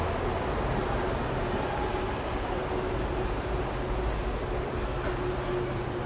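Subway train standing at an underground platform: a steady rumble and hum with a held low tone.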